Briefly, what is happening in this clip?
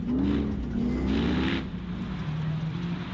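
Long-travel off-road pickup's engine revving hard and easing off again and again.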